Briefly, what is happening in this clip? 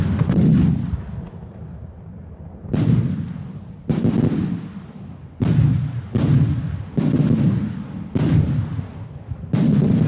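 Daylight fireworks display.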